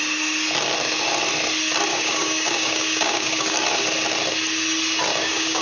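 Electric hand mixer running at a steady speed, its beaters creaming butter and sugar in a metal bowl, with an irregular clatter of the beaters against the bowl over the steady motor whine.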